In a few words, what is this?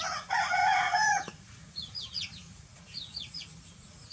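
rooster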